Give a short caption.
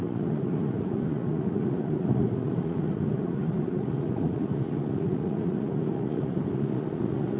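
Car cruising at highway speed: a steady, even low rumble of road and tyre noise.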